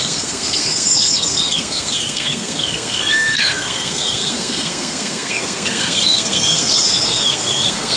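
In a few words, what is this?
birds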